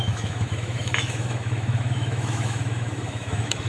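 Motorcycle engine of a tricycle (motorcycle with sidecar) running steadily under way, heard from inside the sidecar, with a couple of light clicks.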